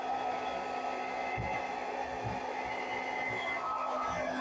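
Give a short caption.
Hair dryer running steadily, blowing poured acrylic paint outward across a canvas; it fades in and out.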